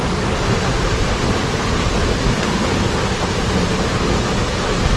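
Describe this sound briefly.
Steady rushing noise of a shallow river flowing, unbroken for the whole stretch.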